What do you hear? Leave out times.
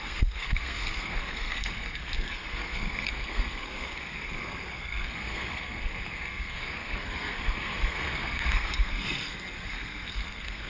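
Wind buffeting an action camera's microphone in irregular gusts, low thumping rumbles over a steady hiss.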